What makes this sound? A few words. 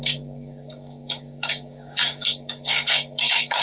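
metal fixing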